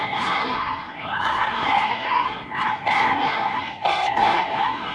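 A group of children chanting a prayer together in unison, in loud phrases with short breaks between them.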